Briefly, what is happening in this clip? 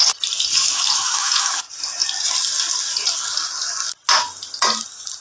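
Hot oil sizzling loudly as handfuls of chicken and potato pakora batter are dropped into a karahi and turned with a spatula. The hiss breaks off abruptly a few times.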